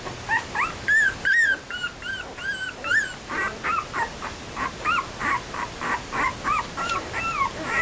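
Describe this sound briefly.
Eight-day-old puppies whimpering and squeaking in high, thin cries. A few longer wavering cries come first.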